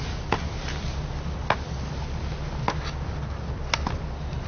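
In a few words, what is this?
taps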